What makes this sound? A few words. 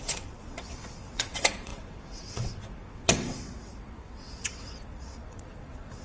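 card lock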